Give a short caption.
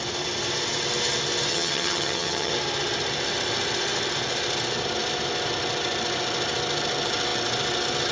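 Handheld texturing tool's toothed cutter wheel pressed against milk-painted black walnut spinning on the lathe: a loud, high whirring buzz made of many steady tones.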